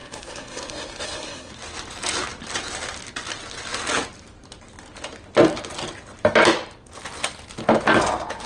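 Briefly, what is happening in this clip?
Clear plastic packaging bag crinkling and rustling as it is handled and opened by hand. The crackles come irregularly.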